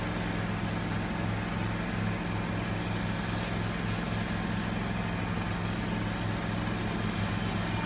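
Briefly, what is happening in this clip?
A 61-inch Scag Cheetah zero-turn mower's 34 hp engine running steadily while mowing grass.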